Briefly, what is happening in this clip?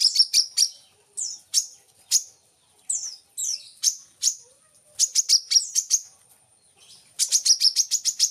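Brown-throated sunbird singing: bursts of rapid, high, sharp chirps with short pauses between them.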